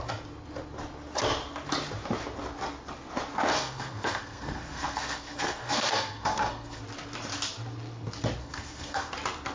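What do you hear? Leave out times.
A 2013-14 Panini Intrigue basketball card box being opened and handled: irregular clicks, taps and rustles of cardboard and wrapper. The foil-wrapped pack is lifted out of its white cardboard tray and set down.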